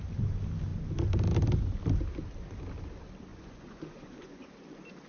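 Wind rumbling on the microphone over a kayak on open water, with faint small knocks. It is loudest in the first two seconds, eases off, and cuts out abruptly near the end.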